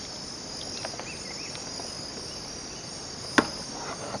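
Insects chirring steadily in a high-pitched drone, with a single sharp click about three and a half seconds in and a few faint ticks of handling before it.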